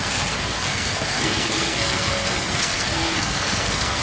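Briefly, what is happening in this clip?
Steady splashing of a rock fountain: water jets rising among upright flagstone slabs and falling back onto the stone.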